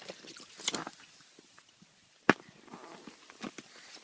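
Light scuffs and taps of a toddler's hands and sandals on an inflatable vinyl water slide as he climbs it, with one sharp tap about two and a half seconds in.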